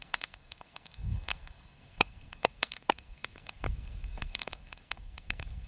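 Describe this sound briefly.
Wood campfire crackling, with frequent sharp pops and snaps over a low rumble.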